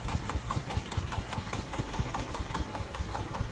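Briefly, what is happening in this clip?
Engine of a home-built tractor running steadily at idle.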